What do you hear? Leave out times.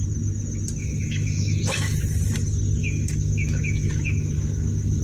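Steady high-pitched insect buzz.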